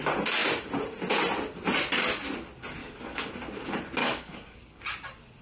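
Folding stove pipe being handled and pressed flat, giving a series of sharp clacks and rustles. The loudest comes about four seconds in.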